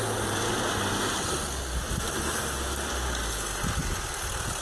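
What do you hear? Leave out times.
Lada Niva's engine running at low revs as the 4x4 crawls over a gravel mound, its note rising and falling a little, with a few scattered clicks.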